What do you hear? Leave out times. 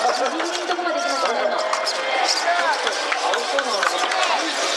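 Audience voices and chatter filling a sports hall, with scattered clicks and clatter from small humanoid fighting robots' servos and metal feet on the ring floor.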